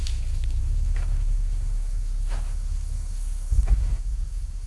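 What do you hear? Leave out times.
Dry corn stalks and leaves rustling and crackling as someone moves through a cornfield, heard as scattered crisp rustles over a low steady rumbling drone.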